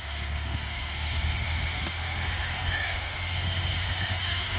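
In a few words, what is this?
truck engine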